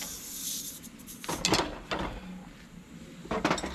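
Steel hand tools clanking against the front differential's mounting bolts and bracket: a few sharp metallic clanks with ringing about one and a half seconds in, and another cluster near the end. A hiss fades out in the first second.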